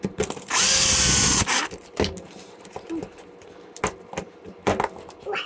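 Cordless electric screwdriver running for about a second as it drives a screw into the buggy's chassis. A few sharp clicks of small parts and tools being handled follow.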